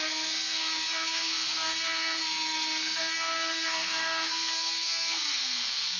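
Oscillating multi-tool running at a steady pitch as its blade scrapes glued-on residue and wood bits off a wooden edge. About five seconds in it is switched off and its pitch falls away as it winds down.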